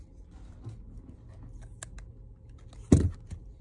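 Light clicks and taps of a disassembled smartphone being handled, with one loud knock a little after three seconds in as the phone is set down on the repair mat.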